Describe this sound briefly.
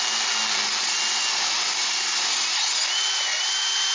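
Power drill boring a 5/16-inch bit into a broken-stud hole in a cast-iron small-block Chevy exhaust manifold, opening it up for a 3/8-16 tap.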